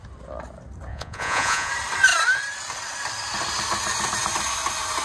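Ridgid 18V cordless portable bandsaw starting up about one and a half seconds in and cutting through metal tubing at its top speed setting 6, a steady hiss with a brief squeal about two seconds in.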